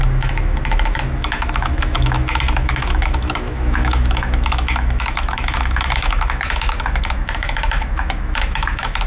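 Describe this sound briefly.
Fast, continuous typing on an Idobao ID80 mechanical keyboard with Turquoise Tealio 65g linear switches lubed with Krytox 205g0 and MAXKEY SA-profile ABS keycaps: a steady stream of overlapping keystrokes.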